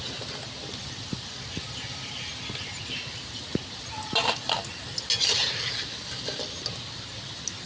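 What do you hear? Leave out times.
Meat pakoras deep-frying in hot oil in a metal karahi, a steady sizzle throughout. Several times a metal slotted ladle scrapes and stirs against the pan as the fried pieces are scooped out.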